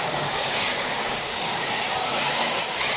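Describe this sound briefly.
Several rear-wheel-drive RC drift cars sliding around the track together: a steady high hiss and scrape of hard drift tyres skating sideways on the smooth floor.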